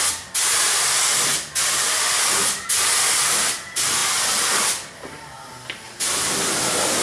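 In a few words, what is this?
spray gun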